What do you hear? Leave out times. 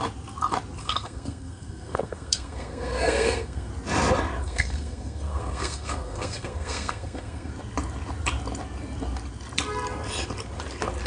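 Close-up chewing and biting of roast chicken, with many irregular wet clicks and smacks of the mouth.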